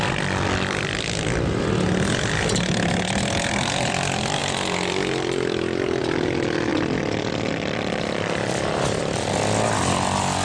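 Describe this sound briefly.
Several dirt bikes racing on a motocross track, their engines revving and falling with throttle as they pass and overlap.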